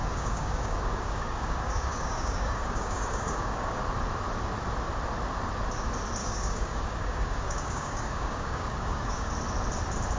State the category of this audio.
Soundscapes > Nature